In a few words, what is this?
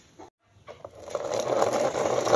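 toy car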